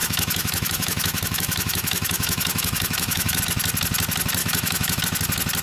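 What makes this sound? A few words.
motorcycle engine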